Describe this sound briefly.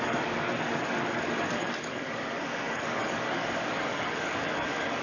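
Leblond Regal 19-inch engine lathe running under power: a steady mechanical drone of its headstock and feed gearing, with the carriage feeding slowly along the bed.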